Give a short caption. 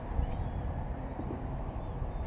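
Wind buffeting the microphone in a steady low rumble.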